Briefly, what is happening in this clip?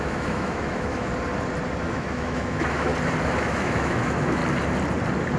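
Speedrunner III fast ferry passing close by as it comes in: a steady engine hum under the rush of churning water.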